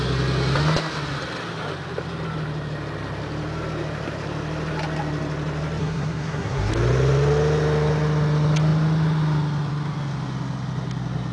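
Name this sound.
car engine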